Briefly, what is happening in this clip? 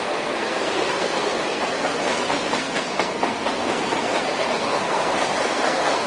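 Norfolk Southern mixed freight train of tank cars, gondolas and covered hoppers rolling past close by.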